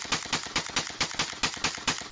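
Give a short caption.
A single loud shot.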